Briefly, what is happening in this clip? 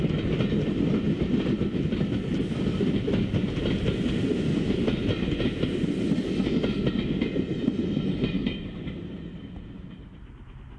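A steam-hauled train running close by, wheels clattering over the rail joints.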